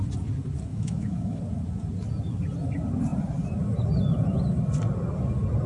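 Low, gusting wind rumble on the microphone, with a few faint bird chirps about halfway through.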